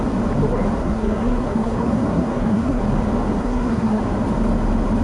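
Steady in-cabin noise of a Daihatsu Rocky 4WD driving on a snow-covered road: tyres on snow and the engine running, heard inside the car as an even rumble with a low drone.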